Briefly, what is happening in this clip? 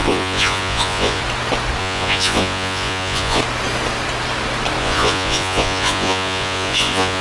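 Close-up chewing and biting of crispy roast pork belly (lechon liempo) crackling eaten with rice, with many sharp crunches.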